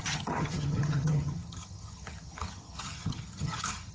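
Tarot cards being handled and laid down on a cloth-covered table: light paper taps and rustles, with a brief low sound in the first second and a half.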